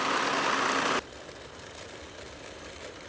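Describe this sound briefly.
The rover's 3D-printed gearboxes, driven by 5010 brushless motors, running and making weird noises, which the owner puts down to dirt and small pebbles kicked up and lodged inside while the rover was stuck.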